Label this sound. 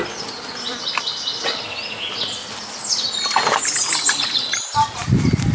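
water splashing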